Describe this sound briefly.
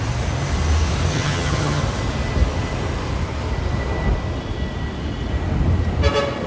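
Jet airliner (Airbus A319) climbing out overhead, heard as a steady low rumble while unseen behind cloud.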